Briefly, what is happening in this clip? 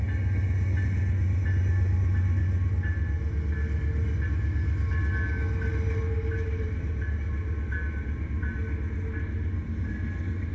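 CN freight train approaching and passing: a diesel locomotive leads double-stacked intermodal cars.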